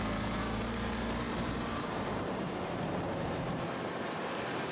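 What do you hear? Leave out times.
Side-by-side dune buggy's engine running, heard from the driver's seat.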